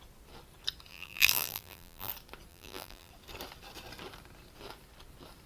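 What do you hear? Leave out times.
Lay's potato chips being bitten and chewed.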